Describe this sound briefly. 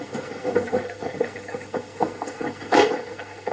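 Light scratching and handling noises of a hand on a plastic alarm control panel case.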